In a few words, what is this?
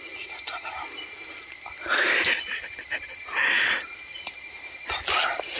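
rustling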